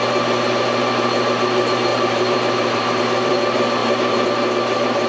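Metal lathe running steadily with a constant hum and whine while a cutting tool turns down a steel rod.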